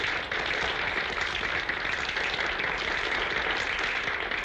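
An audience applauding, a dense steady clapping that runs on without a break.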